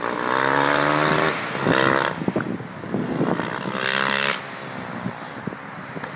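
Superkart's Yamaha YZ450F single-cylinder four-stroke engine running on track: its note sinks slightly, bursts louder briefly, is held again on the throttle, then drops away about four and a half seconds in.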